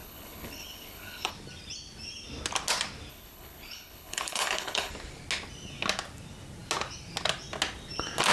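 Crinkling of a metallized anti-static bag and clicks of a populated amplifier circuit board being handled on it, in scattered bursts with the loudest crackle near the end as the board is lifted off the bag.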